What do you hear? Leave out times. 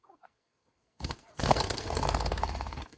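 Chukar partridges giving soft, rapid clucking calls, faint and scattered.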